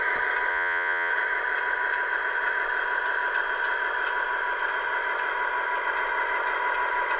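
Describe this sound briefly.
Dapol OO gauge Class 59 model locomotive's onboard sound decoder playing a Class 59 two-stroke diesel engine running steadily as the model moves. It comes through the model's tiny speaker, thin and with no bass, with faint regular ticks over it.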